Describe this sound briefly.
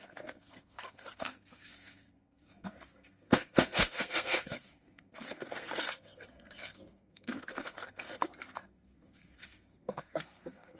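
Hands opening a cardboard parcel: scraping and tearing at the packing tape and flaps, crumpled newspaper packing rustling, and plastic toy utensils clicking against the box. The sound comes in irregular handling noises.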